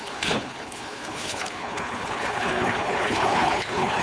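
Road traffic noise, a vehicle growing louder as it approaches, with a couple of short knocks just after the start.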